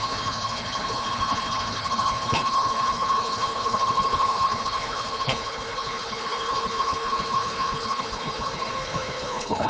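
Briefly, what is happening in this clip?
Electric slide-out motor of the trailer's kitchen slide running as the slide moves.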